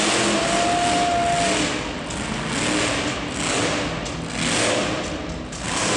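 California Kid monster truck's engine revving hard in repeated surges as the truck drives and turns on the dirt.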